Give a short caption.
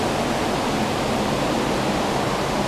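Steady rush of falling water from a waterfall.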